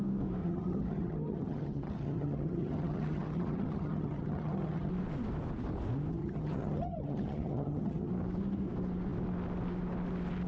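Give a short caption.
Jet ski engine running at speed. Its pitch drops off and climbs back up several times as the throttle is eased and opened again, with wind buffeting the microphone.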